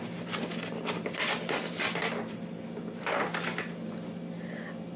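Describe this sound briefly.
A book being handled: pages rustling and paper crinkling, with scattered sharp knocks and rustles.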